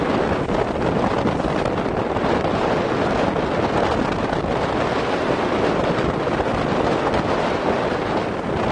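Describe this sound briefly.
Strong wind of about 25–30 knots buffeting the microphone in a steady, loud rush, with the wash of choppy, whitecapped waves beneath it.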